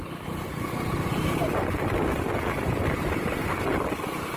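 Hero Honda CD100's small single-cylinder four-stroke engine running steadily while the motorcycle is ridden.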